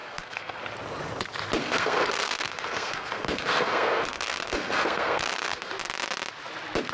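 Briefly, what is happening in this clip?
Vuurwerkvisie 'Modern Mayhem' fireworks cake firing.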